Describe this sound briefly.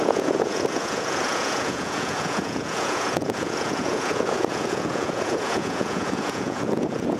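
Traffic idling at a red light, picked up by a camcorder microphone on a car roof.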